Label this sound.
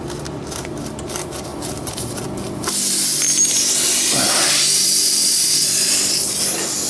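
tyre air leak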